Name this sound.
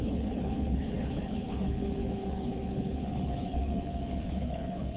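tram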